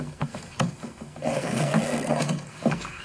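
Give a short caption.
Clicks and knocks of a fuel pump nozzle being handled and pushed into a plastic fuel can.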